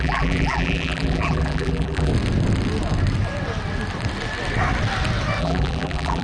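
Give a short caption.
Dogs yelping and barking in short bursts, mixed with voices, over a steady low rumble.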